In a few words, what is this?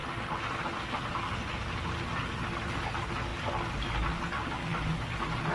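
frying oil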